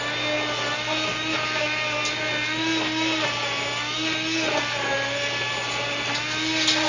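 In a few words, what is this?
immersion blender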